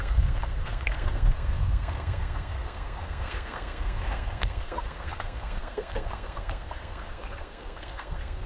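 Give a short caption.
Lake water lapping and trickling at the shoreline, with small splashes and gurgles.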